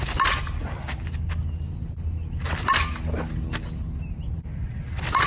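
A senior slow-pitch softball bat hitting three pitched softballs, each contact a sharp crack with a short metallic ring, about two and a half seconds apart.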